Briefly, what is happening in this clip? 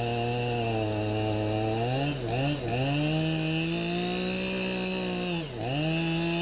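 Two-stroke chainsaw cutting into a eucalyptus trunk, its engine note sagging under load and picking up again over and over as the chain bites.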